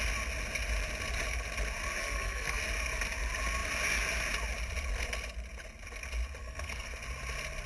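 Wingless dirt sprint car's V8 engine at racing speed, heard from an onboard camera, its pitch rising and falling as the throttle comes on and off through the turns. It eases back briefly about five and a half seconds in.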